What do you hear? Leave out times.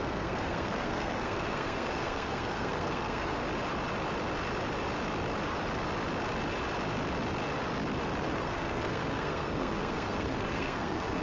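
Supercharged 572 cubic inch quad-cam V8 ski boat engine running hard at speed through open zoomie exhaust pipes, loud and steady.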